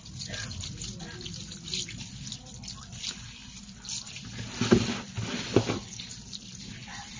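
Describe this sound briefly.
Water running onto mung bean sprouts in a pot.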